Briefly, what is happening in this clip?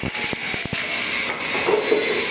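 Stick (shielded metal arc) welding arc burning steadily on steel plate, a continuous dense crackle and sizzle.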